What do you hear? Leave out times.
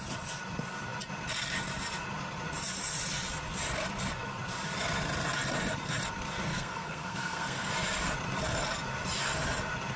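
Wood lathe running with a steady hum while a hand-held turning chisel cuts into the spinning wooden baluster: a scraping cut that comes and goes in short strokes as the tool is pressed in and eased off.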